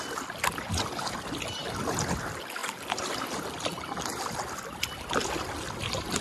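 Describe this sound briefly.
Kayak paddle strokes in calm canal water: the blades dip, splash and drip in a steady run of strokes.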